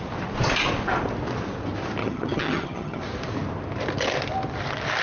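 A few soft, spaced knocks and thuds in a quiet room: footsteps and a door being handled.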